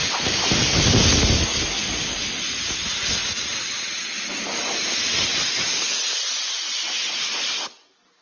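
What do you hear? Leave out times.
Compressed air hissing steadily from a handheld air blow gun played over a welded steel fender panel to cool it.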